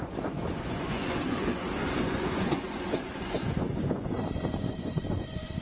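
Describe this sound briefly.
Two-section 2M62 diesel locomotive running light past, its two-stroke diesel engines throbbing steadily.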